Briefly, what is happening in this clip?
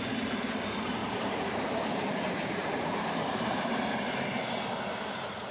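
Six-car ER9M electric multiple unit passing at speed.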